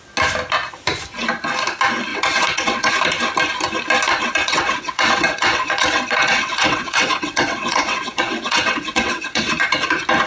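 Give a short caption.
Salt brine being stirred in a plastic measuring jug, with rapid scraping and clicking against the jug's sides as the salt dissolves.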